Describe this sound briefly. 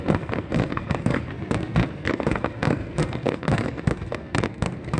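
Fireworks display: a dense, unbroken run of bangs and crackling bursts, some louder than others.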